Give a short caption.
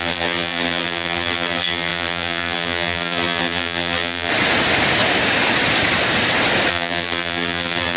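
Steady rushing of a stream.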